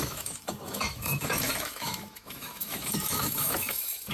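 Cast-iron fire grate clinking and scraping against brick and rubble as it is lifted and turned in a brick stove's firebox. The knocks come irregularly, the loudest about one and one and a half seconds in.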